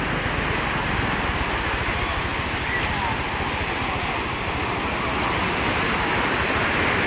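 Steady wash of sea surf, with faint voices calling in the distance now and then.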